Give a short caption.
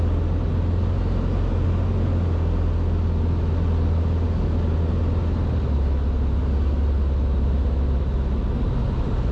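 Light aircraft's engine and propeller running steadily, heard inside the cockpit during landing.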